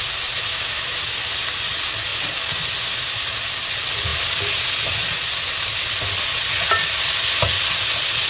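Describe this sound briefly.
Vegetables and seafood sizzling steadily in hot oil and spice paste in a non-stick pot as they are stir-fried, with a few sharp clicks of the stirring utensil against the pot.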